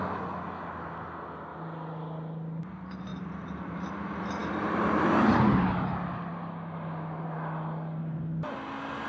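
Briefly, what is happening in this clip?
Three Audi cars driving past one after another, each engine swelling as the car comes close and fading as it goes on up the road.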